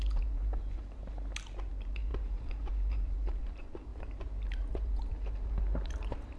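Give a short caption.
Close-up chewing of a mouthful of durian sticky rice, with many short mouth clicks scattered through, over a steady low hum.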